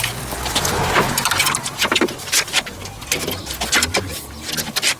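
Stainless steel grill tongs clicking and clacking irregularly as rack ribs are lifted from a metal roasting tray and set down on a kettle grill's grate.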